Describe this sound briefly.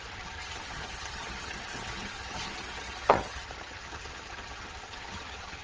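A pan of soybeans, carrot and hijiki seaweed simmering in its cooking liquid.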